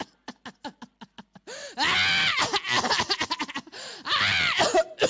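A man acting out a violent coughing fit into a microphone: a quick run of short sharp coughs, then two long, strained, drawn-out gasping sounds.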